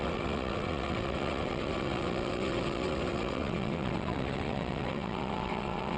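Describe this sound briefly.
Go-kart engine running hard, heard from on board the kart.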